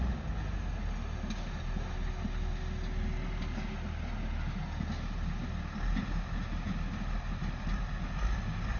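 Farm tractor diesel engines running steadily.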